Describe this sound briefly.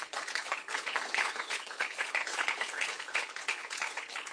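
A small audience applauding.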